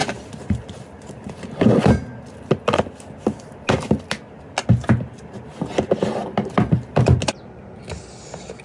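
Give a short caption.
Plastic bubble wrap crinkling, crackling and tearing as it is pulled off packages, with several dull thuds of boxes set down on the desk.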